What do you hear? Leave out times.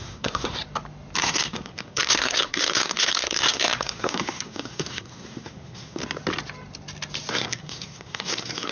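Hands crinkling and tearing open clear plastic packaging around cosmetics, dense and crackly.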